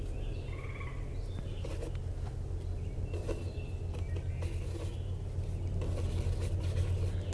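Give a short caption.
Woodland ambience: scattered short bird calls over a steady low rumble.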